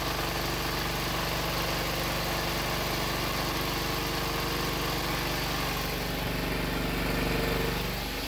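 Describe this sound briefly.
Small diesel engine converted to run on woodgas, running steadily and driving a belt.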